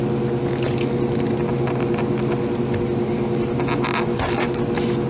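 Scissors cutting through paracord: one sharp snip about four seconds in, with a few faint clicks of the blades around it, over a steady low hum.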